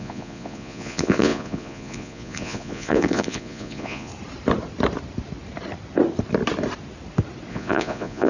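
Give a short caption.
Small hard-plastic clicks and taps from a Playmobil figure and its hat being handled, pressed together and set down, with short rustles in between.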